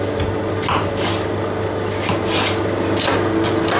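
Knife cutting raw peeled potatoes into quarters over a baking tray: a handful of sharp taps as the blade goes through and the pieces land on the tray, with soft rustling between.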